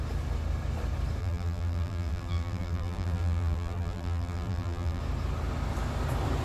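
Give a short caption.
A vehicle engine idling: a steady low drone with a fast, even pulse that does not change.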